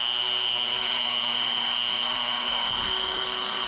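Dremel rotary tool on a flex shaft running at a steady speed with a high whine, its bit carving small divots into a wooden drawer front for texture.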